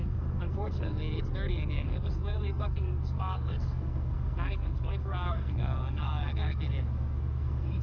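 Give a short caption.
Supercharged 5.4-litre two-valve V8 of a 1999 Mustang GT cruising, a steady low drone heard from inside the cabin.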